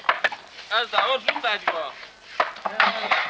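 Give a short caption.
Irregular hammer blows and knocking on timber from carpenters framing a roof.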